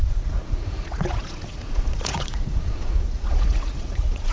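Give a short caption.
Small boat being rowed.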